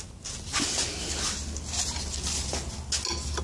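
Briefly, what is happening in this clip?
Scattered light metallic clicks and clinks of a wrench on an outboard gearcase's steel drive shaft as it is fitted onto the shaft's flat, with the rustle of gloved hands handling the parts.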